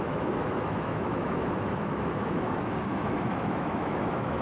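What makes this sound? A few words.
stream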